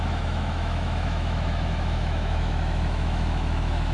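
John Deere tractor's diesel engine running steadily under load, driving a 10-foot rotavator that is tilling the soil.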